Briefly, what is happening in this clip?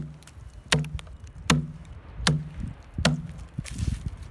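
A hafted stone adze with a narrow gouge-shaped stone blade chopping into a log, hewing out the inside of a dugout canoe.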